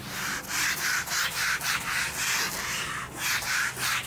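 Whiteboard duster wiping a marker diagram off a whiteboard in quick back-and-forth strokes, about three scratchy rubs a second.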